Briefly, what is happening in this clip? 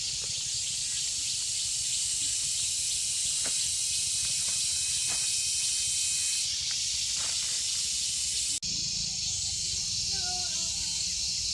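Steady high-pitched chirring of insects, with a low rumble underneath.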